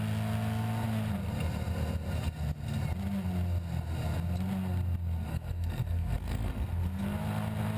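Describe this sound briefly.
Rally car engine heard from inside the cabin, run hard at high revs along the stage. The revs drop and climb again a few times as the driver lifts or changes gear.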